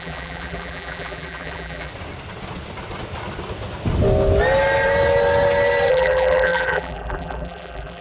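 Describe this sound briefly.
Electric RER D commuter train running with a steady rushing noise.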